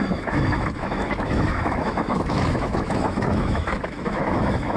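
Scott Ransom full-suspension mountain bike descending a dry, rocky singletrack: knobby tyres crunching over loose stones and dirt, with the bike rattling over bumps in quick, irregular knocks, and wind on the microphone.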